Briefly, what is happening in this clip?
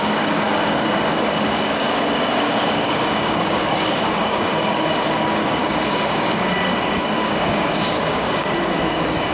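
CP Class 3400 electric multiple unit pulling away and passing close by, its running noise steady and a little louder as it goes past.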